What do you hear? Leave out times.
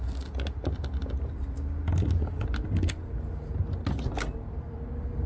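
Keys jangling and a series of sharp clicks and knocks from a caravan's Thetford outside locker door as a key is worked in its lock and the door is pressed shut on its latch.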